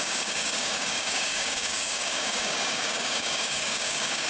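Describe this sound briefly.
Air-ambulance helicopter's turbine engines running with the main rotor turning on the pad before lift-off: a steady high whine over the rotor's rushing noise.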